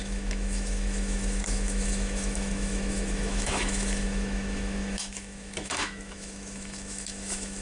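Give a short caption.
A steady low electrical hum.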